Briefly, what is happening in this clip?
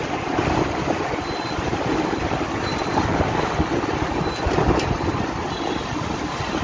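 Wind buffeting the microphone over the steady rumble of traffic while moving along a town road.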